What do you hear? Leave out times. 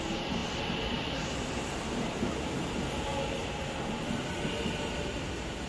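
Taiwan Railway EMU900 electric commuter train departing and running past along the platform of an underground station: a continuous rumble of wheels and running gear with a steady whine layered over it.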